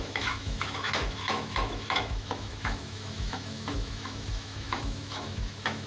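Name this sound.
spatula stirring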